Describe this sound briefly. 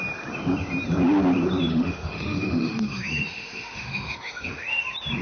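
Birds chirping and whistling.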